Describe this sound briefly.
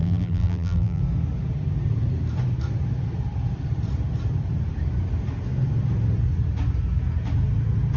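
Sharp metallic clicks of a Zippo lighter's hinged lid being flicked open and snapped shut, about a dozen spread unevenly through, over a steady low rumble.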